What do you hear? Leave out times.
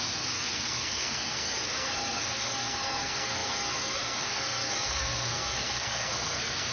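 WashBot Transformer 3XM in-bay automatic car wash spraying water over a car: a steady hiss of spray, with faint whining tones coming and going.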